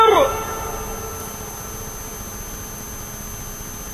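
Muezzin's maghrib call to prayer (adhan): a held, melismatic sung phrase slides down in pitch and ends about half a second in. A pause between phrases follows, with only a steady background hum.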